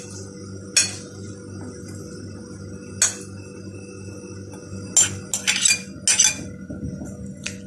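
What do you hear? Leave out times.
Metal spoon clinking against a glass plate and bowl as minced meat and onion are scraped and mixed.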